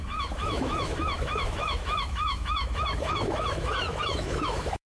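Rapid run of short honking, goose-like calls from the slot game's soundtrack, about three or four a second, cutting off abruptly near the end.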